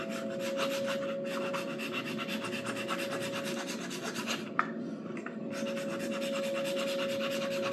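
Hand file rasping on a 3D-printed high-temperature resin fixture peg in quick, even strokes, filing it down to fit the welding table's holes. The strokes break off about three and a half seconds in, with a single click, then resume. A steady hum runs behind them.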